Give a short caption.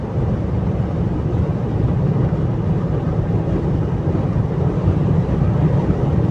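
Steady low road and engine rumble inside a car's cabin while driving along a highway.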